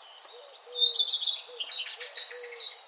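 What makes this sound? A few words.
bird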